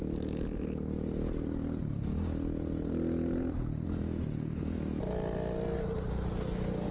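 150cc pit bike engine running under way, its pitch climbing and dropping a few times as the throttle is worked and gears change.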